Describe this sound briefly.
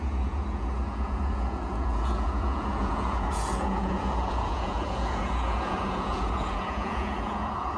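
Street traffic, with cars and trams moving along the road and a heavy low rumble throughout.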